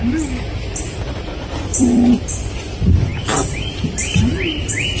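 Llama humming in short, soft hums that rise and fall in pitch, several times over. Birds chirp repeatedly in the background, and there is one low thump about three seconds in.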